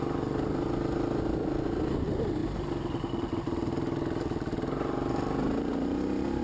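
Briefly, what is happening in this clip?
Dirt bike engine running steadily while riding a trail, heard close up from the bike.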